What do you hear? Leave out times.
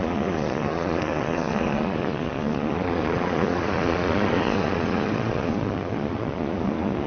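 Steady vehicle engine noise, with a low hum that comes and goes.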